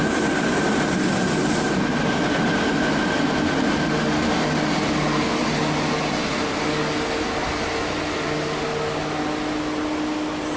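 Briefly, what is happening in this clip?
Fukuoka City Subway Nanakuma Line 3000 series linear-motor train pulling into an underground station.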